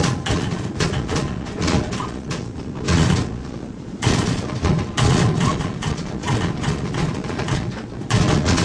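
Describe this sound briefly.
Household items being handled and sorted by hand on the floor: an irregular run of clicks, small knocks and rustles.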